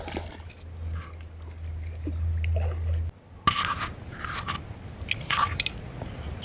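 Crunching and scraping handling noise close to the microphone, from clothing and dry brush rubbing against a body-worn camera. A low rumble gives way after a cut a little under three and a half seconds in to a string of sharp crunches.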